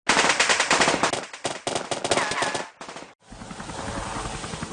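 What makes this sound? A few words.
gunfire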